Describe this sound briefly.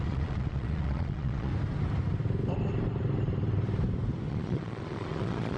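Twin turbofan engines of the Indonesian presidential Boeing 737 at takeoff thrust as it climbs away.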